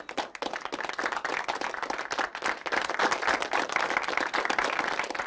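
A classroom group of schoolchildren applauding, many hands clapping in a dense, irregular patter that stops abruptly just before the end.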